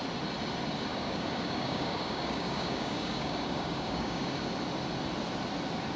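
Class 66 diesel-electric locomotive's two-stroke V12 engine working under load as it approaches hauling a container train, a steady drone growing slightly louder.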